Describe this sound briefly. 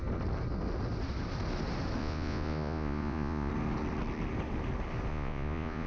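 Yamaha sport motorcycle's engine running at speed under heavy wind noise on the microphone.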